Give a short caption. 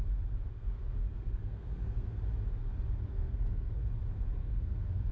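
Steady low rumble of a car driving on a road, engine and tyre noise without changes in speed.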